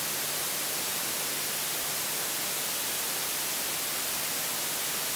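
Steady hiss, brightest in the treble, with a faint low hum underneath. No calls or drumming are heard.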